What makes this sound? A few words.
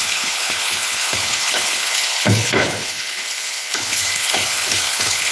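frying rice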